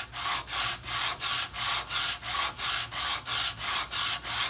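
A wooden handle rubbed quickly back and forth on sandpaper laid flat on a table saw's metal top, a rhythmic scratchy rasp of about four strokes a second. The handle's face is being sanded flat.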